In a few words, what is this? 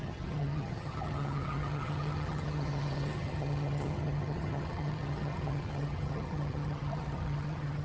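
airplane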